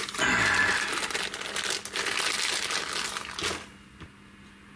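Crinkling and rustling of packaging as new mono jack sockets are handled, stopping suddenly about four seconds in.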